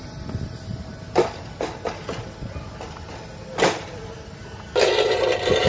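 Aluminium crowd barrier panels being handled on a concrete floor: a couple of sharp metal knocks, then a harsh scraping noise lasting over a second about four and a half seconds in, and another near the end, as a barrier is shifted across the floor.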